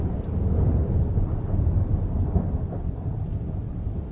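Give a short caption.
Thunderstorm with rain falling: a low rumble of thunder dies away.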